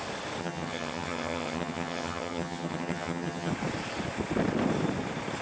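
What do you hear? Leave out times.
Steady jet-engine noise from a Boeing 777 freighter's GE90 engines as the aircraft rolls past, with gusts of wind buffeting the microphone.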